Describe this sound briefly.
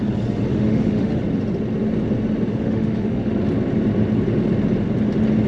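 Bobcat E42 mini excavator's diesel engine running steadily under work, a constant drone heard from inside the cab, with a couple of brief clicks.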